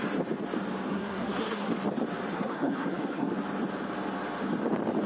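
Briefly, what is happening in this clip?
Steady rushing wind and road noise of a moving vehicle, heard from beside its side window.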